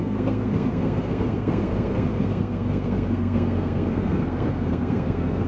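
BMW R1250 boxer-twin motorcycle engine running at a steady cruising speed, a constant low hum heard from the saddle, with wind rushing over the microphone.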